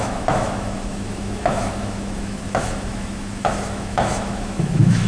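Marker pen tapping and scraping on a writing board as short bond lines are drawn: several faint, sharp taps at irregular intervals.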